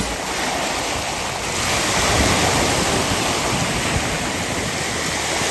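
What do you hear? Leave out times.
Small sea waves washing over a pebbly shore and around rocks, with wind on the microphone.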